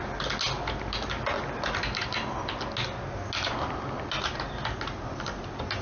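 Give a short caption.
Typing on a computer keyboard.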